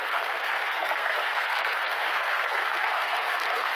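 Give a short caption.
Shallow stream flowing over a gravel bed: a steady, even rush of water.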